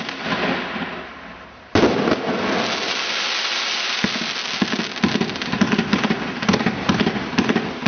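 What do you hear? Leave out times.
A 50-shot fan-pattern fireworks cake firing.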